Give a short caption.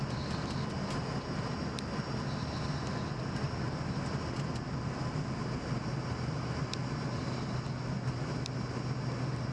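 Steady jet engine and airflow noise inside an airliner cabin during the climb after takeoff, with a strong low hum and a few faint clicks.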